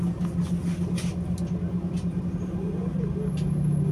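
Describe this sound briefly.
Mercedes-Benz Conecto G articulated city bus with its diesel engine idling steadily.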